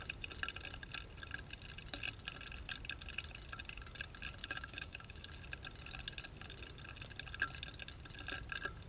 Sound effects > Natural elements and explosions
Sodacan fizz (RAW)
Subject : A tall 33cl soda can, recorded pointing slightly down to the opening. Date YMD : 2025 July 23 In the Early morning. Location : France indoors. Sennheiser MKE600 P48, no filter. Weather : Processing : Trimmed and normalised in Audacity.
Shotgun-microphone, 33cl, coke, Shotgun-mic, Sennheiser, Single-mic-mono, tall-soda-can